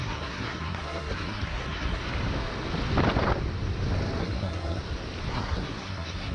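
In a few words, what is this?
wind noise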